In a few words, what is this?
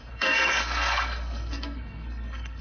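block machine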